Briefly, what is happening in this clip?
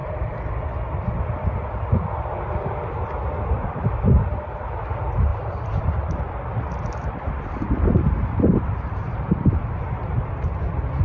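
Wind buffeting the microphone: a steady low rumble with several irregular dull thumps from stronger gusts.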